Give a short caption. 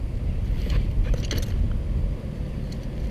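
Steady low rumble of wind on the microphone, with a few light clicks and knocks from a bike being balanced on a stone curb.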